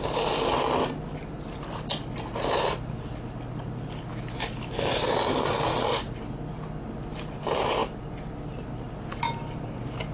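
Cold naengmyeon noodles in broth being slurped in noisy pulls: two long slurps, at the start and around the middle, and two short ones in between and near the end. A faint steady low hum underlies them.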